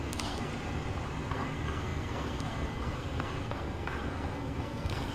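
Hurom slow-press juicer's motor running with a steady low hum.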